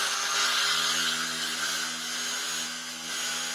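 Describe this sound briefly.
Electric carving knife running steadily as its reciprocating blades cut through slab foam: a motor hum with a high whine, starting abruptly.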